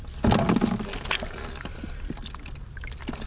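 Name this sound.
water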